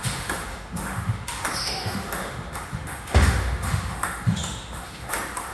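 Table tennis ball clicking off paddles and the table during a rally, with more clicks from nearby tables. A single heavy thump about three seconds in, and a few short high squeaks.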